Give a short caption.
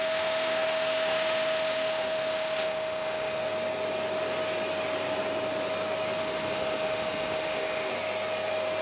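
Canister vacuum cleaner running steadily, its motor holding one constant whine over the rush of air through the hose.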